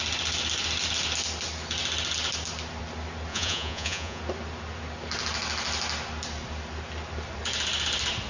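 Airsoft electric gun firing on full auto in five short bursts, a fast mechanical rattle of rapid shots.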